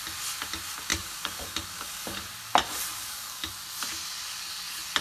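Wooden spoon stirring and mashing roasted eggplant with toasted flour in a stainless steel frying pan, making irregular knocks and scrapes against the pan, the loudest about two and a half seconds in. A faint sizzle runs underneath from the low heat.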